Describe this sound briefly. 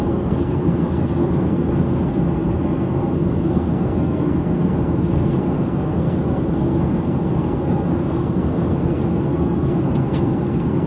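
Steady cabin noise inside a Boeing 737-900ER in flight: a deep, even rumble of its two CFM56-7B27E engines and the airflow, heard from a window seat over the right wing.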